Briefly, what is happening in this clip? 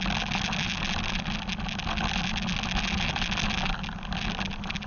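Mountain bike riding over a rocky, stony trail, heard through a handlebar-mounted action camera: a steady rumble and rush of tyres and wind, broken by frequent sharp rattles and knocks from stones hitting the tyres and the bike and camera mount shaking.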